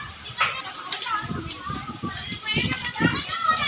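Children's voices: high-pitched calls and chatter of children playing, with a rising cluster of calls late on.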